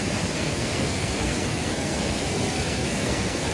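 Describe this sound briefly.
A steady, even rushing noise that does not change, with no distinct knocks or other events standing out.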